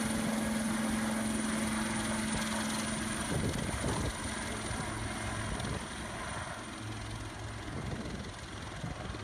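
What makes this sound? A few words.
helicopter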